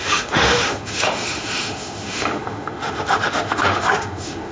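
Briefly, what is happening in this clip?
A flush-trim saw and a small block plane working wooden wedges and tenon ends flush with the surface: repeated rasping strokes on the wood in uneven runs with short pauses, and a few sharp knocks.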